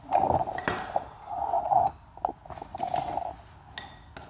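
Scattered light clicks and small clinks with some rustling: handling noise as the camera is moved about.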